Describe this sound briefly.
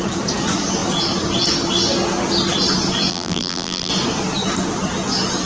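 Indian silverbills (white-throated munias) calling at a seed feeder.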